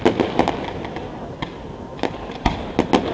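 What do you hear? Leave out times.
Aerial fireworks shells bursting close by.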